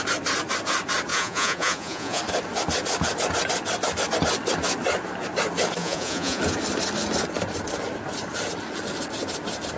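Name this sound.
scrubbing brush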